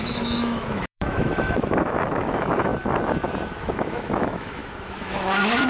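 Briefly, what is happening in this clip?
Rally cars at speed on a special stage, engines at high revs over tyre and gravel noise.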